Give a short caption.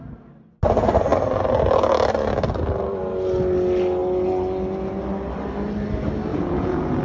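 SUPER GT race car engines.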